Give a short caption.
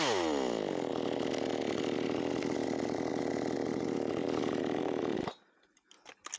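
Chainsaw running at full throttle, cutting into a dry teak trunk.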